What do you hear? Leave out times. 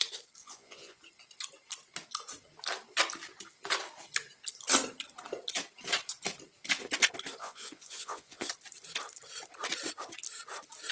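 Close-up wet chewing and lip smacking while eating rice and pumpkin curry by hand.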